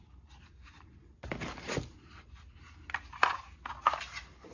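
Hard plastic 24V lithium-ion battery packs being handled and lifted out of foam packaging, with rustling and a few light knocks. Near the end comes a heavier thump as one is set down on a table.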